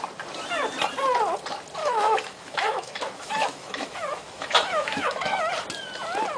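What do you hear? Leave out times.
Newborn English Bull Terrier puppy squeaking and crying over and over in short, high, wavering calls, with small wet clicks from the mother dog licking it.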